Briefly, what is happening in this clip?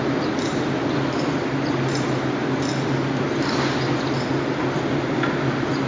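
Steady low machine hum.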